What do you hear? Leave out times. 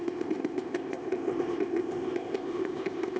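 2003 Kawasaki KX250 single-cylinder two-stroke engine idling as it warms up from a cold start, with a fast popping exhaust note.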